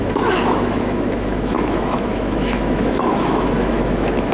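Tennis ball struck back and forth by rackets in a rally: four sharp hits about a second and a half apart, with fainter knocks between them, over a steady arena hum.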